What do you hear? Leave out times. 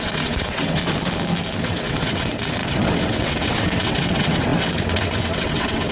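Robotic MIG welding arc on carbon steel: a steady hiss studded with scattered sharp pops.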